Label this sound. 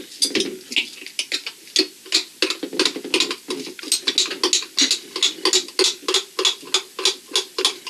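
spoon stirring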